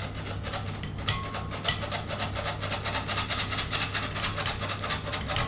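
Hand-crank stainless-steel flour sifter being cranked, its wire agitator scraping flour and cocoa powder through the mesh screen in a fast, even rasping that starts about half a second in.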